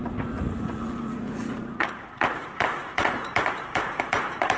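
A steady low hum, then from about two seconds in a quick, uneven run of sharp hammer blows, two hammers striking in turn at about four blows a second.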